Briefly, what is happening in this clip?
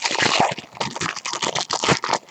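Foil wrapper of a 2015 Prestige football card pack being torn open and crinkled by hand.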